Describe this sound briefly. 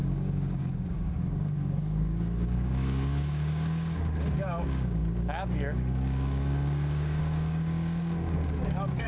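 A Honda Z600's small two-cylinder engine running as the car drives.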